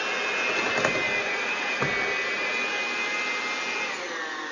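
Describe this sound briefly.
Handheld electric mixer running with its beaters in cake batter in a glass measuring cup.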